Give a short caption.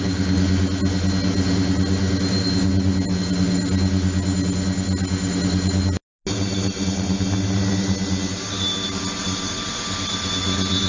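Ultrasonic tank with water circulating through it, running steadily.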